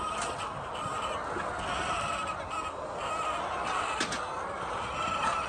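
A large flock of laying hens clucking and calling, many voices overlapping without a break. A single sharp click stands out about three and a half seconds in.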